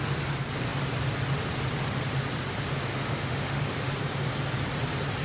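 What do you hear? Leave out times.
Water fountain running: a steady rush of water with a constant low hum underneath.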